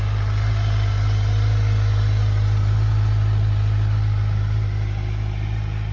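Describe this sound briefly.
Kawasaki Z1000SX inline-four engine running at a steady idle, a constant low hum with no revving.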